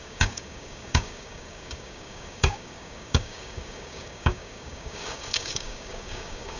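Six sharp chopping blows at uneven intervals, an axe cutting off the loose ends of a freshly tied twig broom.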